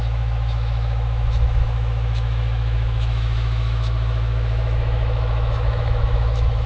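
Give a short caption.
John Deere four-cylinder turbodiesel engine driving a 1200 gpm irrigation pump at 40–45 psi, heard from about a quarter mile away as a steady low drone with a fainter steady hum above it.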